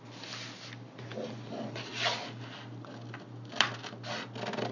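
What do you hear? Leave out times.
Scissors cutting through stiff kraft pattern paper: a run of irregular snips and crisp paper rustling as the sheet is pressed and turned, over a steady low hum.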